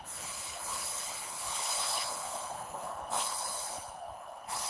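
Electric train at a station platform hissing compressed air in several bursts that start and stop abruptly, over a low rumble.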